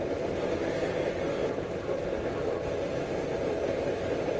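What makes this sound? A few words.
hammer on anvil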